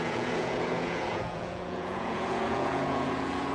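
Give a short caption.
Motorcycle engines at speed on a racing circuit, rising in pitch as they accelerate and shift up through the gears, several times over. The sound changes abruptly a few times as one run gives way to another.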